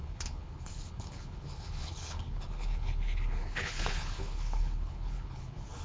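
Pages of a picture book being turned by hand: faint paper rustling and sliding, loudest about midway through.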